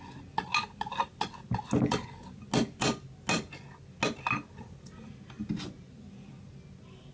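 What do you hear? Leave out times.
Plastic spoon clinking and knocking against a glass mixing bowl while stirring homemade slime: scattered runs of sharp taps.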